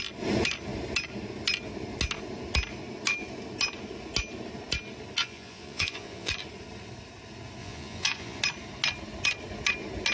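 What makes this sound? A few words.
hammer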